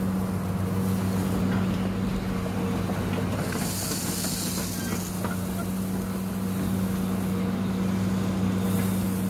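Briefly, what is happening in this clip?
Hitachi excavator's diesel engine running steadily as the machine swings a loaded bucket, heard from inside the cab.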